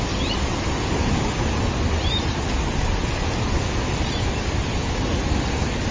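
Steady outdoor background noise, a hiss with a low rumble, with three faint short high chirps about two seconds apart.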